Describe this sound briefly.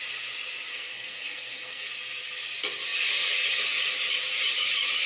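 Hot mustard oil spitting and sizzling in an aluminium pot just after a little water and turmeric are poured in, a steady hiss that slowly dies down.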